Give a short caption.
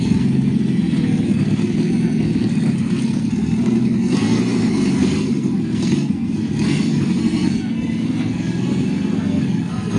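Owner-type jeep's engine running at low revs as the jeep is driven slowly down a ramp, with the revs rising and falling a little now and then.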